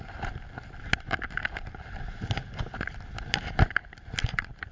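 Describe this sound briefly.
Skis running through deep powder snow, with wind rumbling over an action camera's microphone and frequent short knocks and clatter from the skis and the camera mount.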